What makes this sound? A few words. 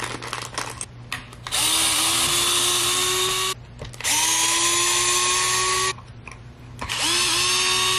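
electric screwdriver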